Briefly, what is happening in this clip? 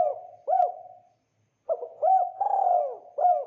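Spotted dove cooing.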